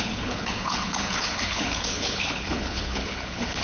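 Crisp, irregular clicks and crackles, several a second, as a bamboo shoot in chili oil is peeled apart by hand and eaten close to the microphone, over a steady low hum.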